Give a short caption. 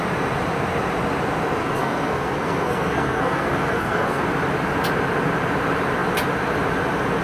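Steady engine and airflow noise inside a jet airliner's cabin at cruise altitude.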